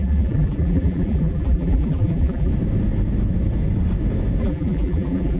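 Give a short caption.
Airliner engines at takeoff power heard from inside the cabin.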